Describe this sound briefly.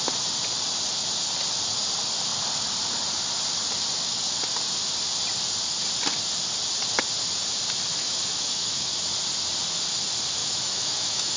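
Steady high-pitched drone of a summer insect chorus, with a few faint clicks.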